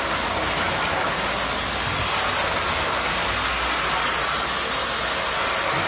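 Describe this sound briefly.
Fire dismantling machine for stripping capacitors and components from circuit boards, running steadily with scattered sharp clicks and rattles.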